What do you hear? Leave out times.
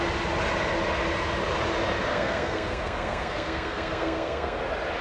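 Twin-engine jet airliner's engines on the landing roll.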